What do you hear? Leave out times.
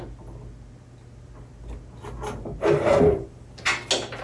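Fire alarm control panel's piezo sounder beeping.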